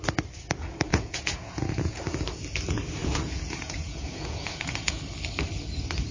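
Dry twigs and leaves crackling and snapping in irregular sharp clicks, as firewood is gathered by hand.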